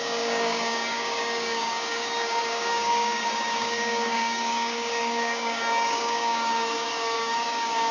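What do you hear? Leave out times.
Electric chainsaw on a Logosol F2 chainsaw mill ripping a log lengthwise, fed along the rail.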